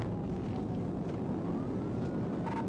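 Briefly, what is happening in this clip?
Police cruiser at over 100 mph: steady, loud road, wind and engine noise.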